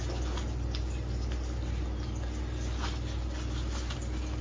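Kitchen room tone: a steady low hum with a few faint, scattered ticks.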